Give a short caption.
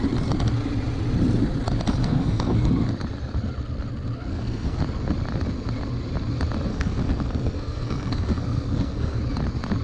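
RC monster truck running flat out, heard from a camera riding on it: the motor and drivetrain whirring with tyre and bumping noise.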